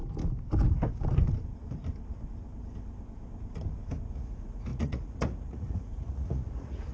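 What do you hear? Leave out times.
Steady low rumble on a sailing yacht's deck, with scattered knocks and clicks from footsteps and line handling.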